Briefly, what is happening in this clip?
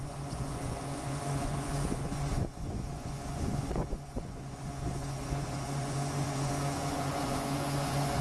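Steady drone of harvest machinery as the John Deere 7721 pull-type combine runs and augers wheat into a grain truck.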